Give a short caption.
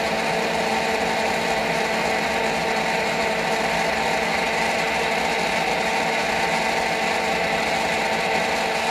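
Countertop blender running at a steady full speed, blending a green spinach smoothie with milk, oats and ice. Its motor whine is loud and even throughout.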